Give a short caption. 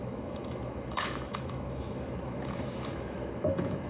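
Hard plastic cow-shaped toy dispenser being handled.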